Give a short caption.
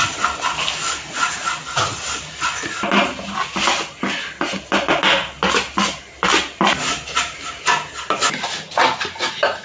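A wooden spatula stirs and scrapes grated coconut around a non-stick pot as it roasts brown in a little oil. It makes a steady, irregular run of scrapes and taps.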